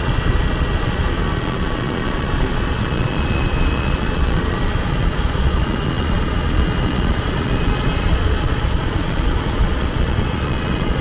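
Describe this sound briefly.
Steady rush of airflow over an ultralight sailplane's canopy, heard inside the cockpit in gliding flight, with a few faint thin tones that drift slightly in pitch.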